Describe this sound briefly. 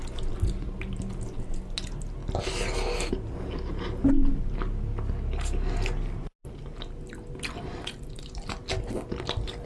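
Oily curry and rice being squished and mixed by hand on a steel plate and eaten close to the microphone: wet squelching, smacking and chewing made of many small sticky clicks.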